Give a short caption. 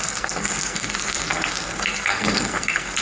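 Battered banana fritters deep-frying in hot oil in a wok: a steady sizzle with frequent small crackles.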